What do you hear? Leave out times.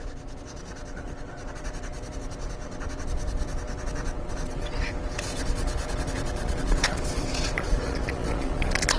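Quick, repeated rubbing strokes of a wipe on the copper contact plate of a laptop heatsink, scrubbing off old thermal paste.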